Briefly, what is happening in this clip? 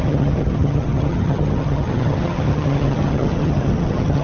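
Steady road and wind noise of a car being driven, an even rush heaviest in the low end, with no change in level.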